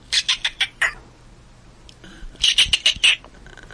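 Squirrel chattering: two quick bursts of about six sharp, high chirps each, the second burst, past the middle, louder than the first.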